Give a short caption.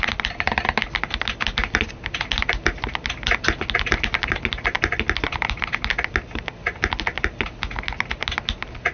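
Fast, continuous typing on a Tester84 mechanical keyboard fitted with Panda Fish frankenswitches (Outemu Red Panda stems in Akko Starfish housings, making a snappy, loud tactile switch) under MT3 /dev/tty keycaps.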